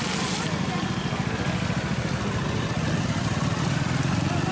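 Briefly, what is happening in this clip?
Onlookers' voices over the engines of passing motorcycles and scooters.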